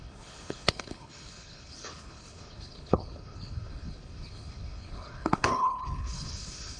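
Sharp knocks of a cricket ball being hit in batting practice, a few seconds apart. The loudest, about five seconds in, is a double knock followed by a clear ring lasting under a second.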